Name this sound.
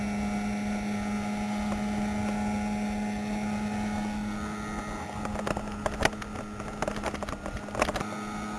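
boat engine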